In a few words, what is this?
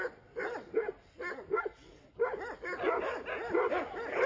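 dog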